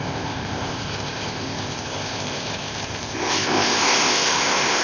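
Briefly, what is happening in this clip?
Drag-racing car engines, including a supercharged one, running loud at the starting line.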